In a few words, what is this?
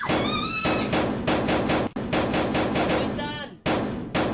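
gunfire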